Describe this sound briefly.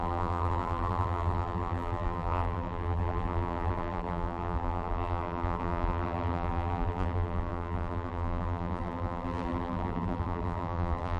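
City street traffic: cars and trucks running close by, a steady low rumble with no single event standing out, heard from a moving bicycle in the traffic lane.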